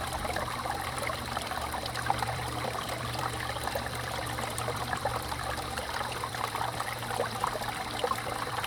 Paper Dome 紙教堂, Nantou County - Water sound
Water sound
Zoom H2n MS+XY
Puli Township, 桃米巷52-12號